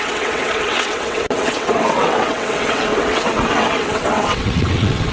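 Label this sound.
frying food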